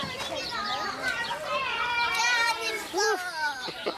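Children playing and calling out, several young voices overlapping, with one louder call about three seconds in.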